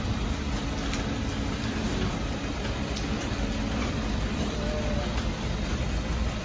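Street-market ambience: a steady hum of traffic, with a few light clicks.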